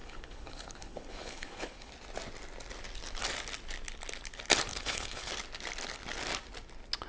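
Plastic bags crinkling and rustling as hands rummage through a box of bagged necklaces, with louder handfuls a little before the middle and again about two-thirds of the way in.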